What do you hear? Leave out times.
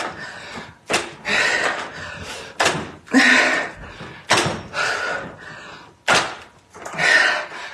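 Adjustable dumbbells knocking down on the floor at the bottom of each sumo deadlift high pull.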